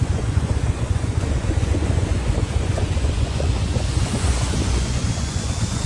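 Muddy floodwater rushing across a road, a loud steady roar with wind buffeting the microphone. A faint, slowly rising whine comes in over the second half.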